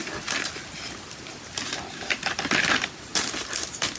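Packaged sticker sheets being handled and sorted: crinkling and rustling of the plastic packaging with a few light taps, loudest about three seconds in.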